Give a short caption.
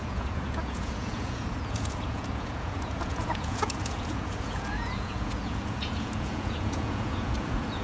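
Sumatra chickens foraging, with a few faint, scattered clucks and short calls over a steady low background rumble.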